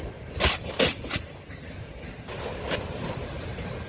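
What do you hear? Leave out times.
Freight train of autorack cars rolling slowly past, with a steady low rumble. Sharp wheel clacks come as each set of wheels passes.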